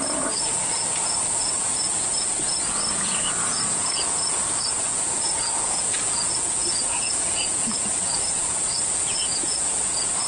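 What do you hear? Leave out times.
About five short, hoarse animal calls in the first two-thirds, from the lions and the African buffalo they are attacking, over a steady high insect drone and fast, even cricket chirping.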